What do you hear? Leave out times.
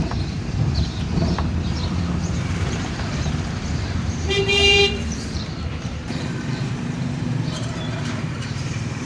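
Suzuki Mehran's small three-cylinder engine and road noise running steadily, heard inside the cabin.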